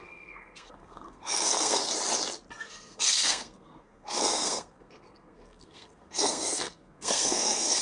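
A person slurping ramen noodles, five loud slurps in a row starting about a second in, the longest near the start and near the end.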